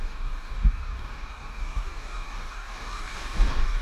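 Rushing whitewater of river rapids, heard from a kayak running through them, with wind on the microphone. Low thumps come through it, the loudest about three and a half seconds in.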